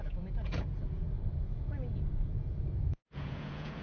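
Low rumble and tyre noise of a car driving on wet streets, heard from inside the cabin, with faint voices. It cuts off abruptly about three seconds in, and a steady hiss follows.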